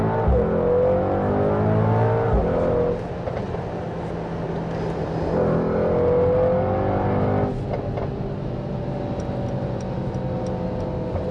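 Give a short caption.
Mercedes-AMG GT 4-Door Coupé engine, heard from inside the cabin, accelerating hard in Sport Plus.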